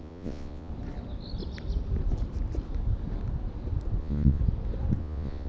Soundscapes > Nature
20250513 0938 walk and birds phone microphone
walk and birds